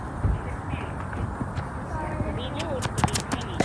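A tennis racket strikes a ball once, sharply, just before the end, the loudest sound here; a few lighter sharp taps come a moment before it. Faint voices in the background.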